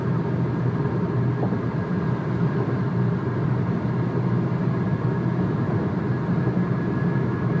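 Steady low rumble of a car heard from inside the cabin, engine and road noise with no change in level.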